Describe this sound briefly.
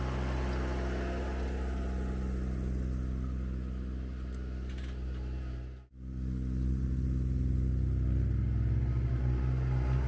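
Massey Ferguson 1020's 1.1-litre diesel engine running steadily under load as the compact tractor pulls a disc harrow.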